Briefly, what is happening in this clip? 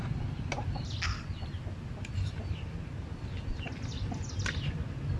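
Light clinks of a metal spoon against small seasoning dishes and a pot, over a steady low rumble.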